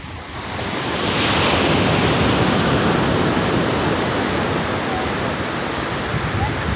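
Ocean surf washing on a beach, with wind on the microphone; the wash swells about half a second in and then holds steady.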